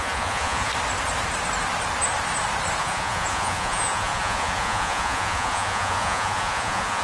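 Steady rushing babble of a small stream's flowing water, with a low rumble underneath and a few faint high chirps about one and a half to three and a half seconds in.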